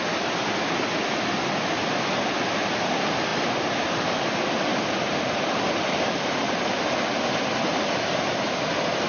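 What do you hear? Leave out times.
The Krimml Waterfalls, heavy white water falling and crashing into a rocky pool.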